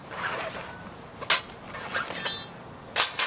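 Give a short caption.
Irregular metallic clinks and knocks, about a dozen sharp hits, a few of them ringing briefly, like hard metal gear being handled and set down.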